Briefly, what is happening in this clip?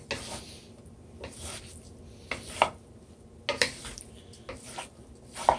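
Two wooden spatulas stirring and tossing a broccoli and beef stir fry in a skillet.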